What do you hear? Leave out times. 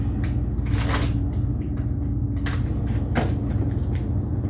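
Tattoo machine running with a steady low buzz, with scattered clicks and knocks from tools and supplies being handled.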